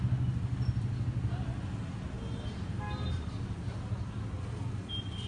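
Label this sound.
chopping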